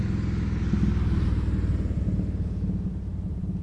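Low engine rumble of a passing motor vehicle, swelling to its loudest about a second in and then slowly fading.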